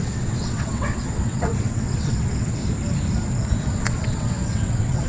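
Outdoor ambience: a steady high-pitched insect drone over a low steady rumble, with a few faint bird calls and a small click about four seconds in.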